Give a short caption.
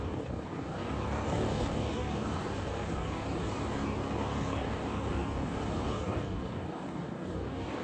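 Wind buffeting a phone's microphone outdoors: a loud, steady rumble and rush, heaviest at the low end.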